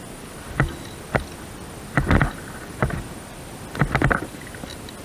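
A handful of sharp clicks and knocks at irregular intervals, some single and some in quick clusters of three or four, over a quiet background.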